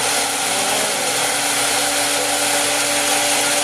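Magic Bullet blender motor running steadily at full speed, its cup held pressed down on the base, blending a smoothie with a steady hum under the whir.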